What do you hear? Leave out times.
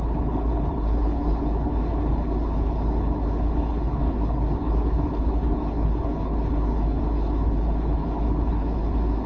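Idling traffic heard from inside a stopped car: a steady low engine rumble with a constant hum, unchanging throughout.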